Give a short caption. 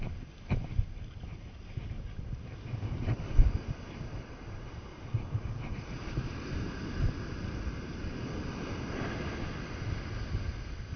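Surf breaking and washing up the sand, with wind buffeting the microphone. A few sharp thumps stand out.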